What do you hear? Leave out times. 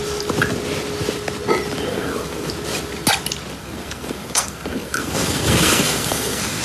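Two people kissing.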